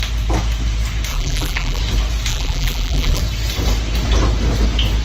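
Jalapeño and serrano chiles frying in oil in a pan: the oil sizzles with irregular small pops and crackles.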